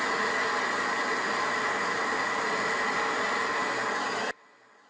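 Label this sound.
gas torch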